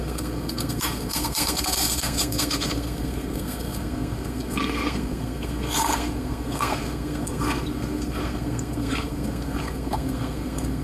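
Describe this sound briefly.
Crisp meringue cookies being bitten and chewed.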